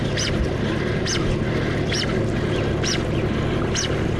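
Bass boat motor running at a steady trolling speed, a constant low hum, with short high-pitched sounds about once a second.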